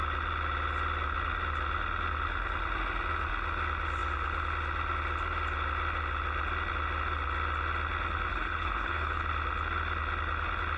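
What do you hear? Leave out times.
Dirt bike engine idling steadily, heard close up from the bike the rider is sitting on.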